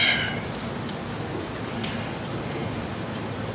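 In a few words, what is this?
lawn mower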